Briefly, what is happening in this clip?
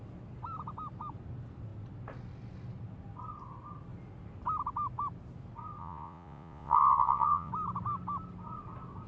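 Zebra doves cooing.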